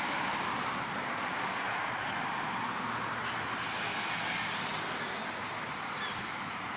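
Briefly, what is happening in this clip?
Road traffic: cars driving past in a steady rush.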